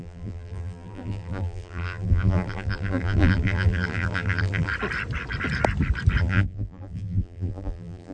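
Domestic ducks quacking in a quick run of short calls that starts about one and a half seconds in and cuts off suddenly about six and a half seconds in.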